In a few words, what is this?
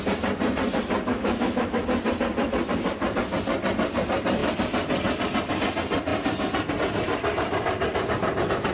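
steam locomotive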